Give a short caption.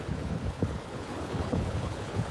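Ocean surf washing and breaking on a rocky lava shoreline, a steady rush, with wind buffeting the microphone in several brief gusts.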